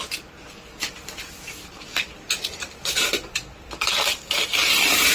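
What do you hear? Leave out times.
Snap-off utility knife trimming the edge of an adhesive gumming sheet laid over a board, in long scraping strokes, among clicks and knocks as the knife and boards are handled.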